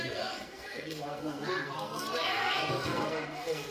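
Several voices, children's among them, talking and calling out over one another in lively chatter with no single clear speaker.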